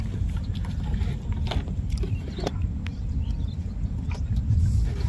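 A low steady rumble with a few light clicks and ticks scattered through it as a nylon gill net and the small fish caught in it are handled in a wooden boat.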